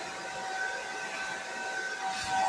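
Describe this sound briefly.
Hand-held hair dryer running steadily close to the hair: a rush of air with a steady whine.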